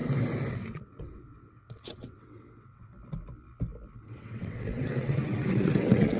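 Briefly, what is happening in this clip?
HO scale Thomas the Tank Engine model locomotive running on the track: the whir of its small electric motor and its wheels on the rails, swelling and fading in several long stretches as it passes.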